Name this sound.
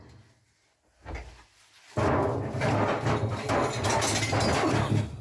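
firewood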